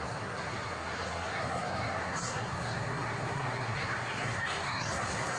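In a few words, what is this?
outdoor ambience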